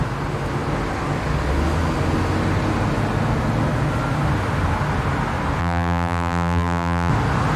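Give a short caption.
A car driving: steady road noise with a low engine hum that shifts in pitch now and then.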